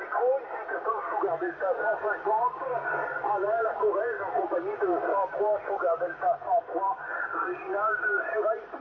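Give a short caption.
Voices of distant CB stations coming through a Yaesu FT-450 transceiver's speaker on upper sideband, narrow and thin-sounding, over band noise. They talk almost without a break.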